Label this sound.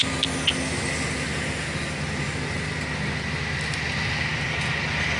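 engine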